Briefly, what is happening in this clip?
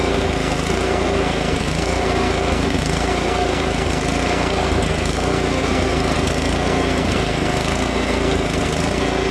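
Ariens ST1128 snowblower's 11 hp single-cylinder Tecumseh Snow King engine running steadily.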